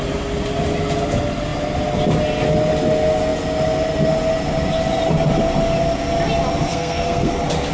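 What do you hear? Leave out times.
SMRT C151B metro train heard from inside the carriage as it pulls away.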